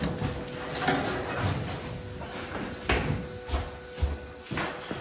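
Scattered light knocks and clunks of someone moving about a workshop and handling materials, about seven separate hits, over a faint steady hum.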